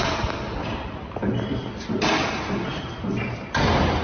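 Shoes scuffing and small wheels rolling on concrete as a Robinson R66 helicopter is pushed by hand on its ground-handling wheels. There are three short scrapes, the last near the end, with faint low voices in between.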